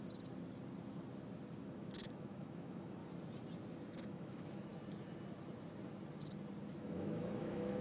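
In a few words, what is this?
chirp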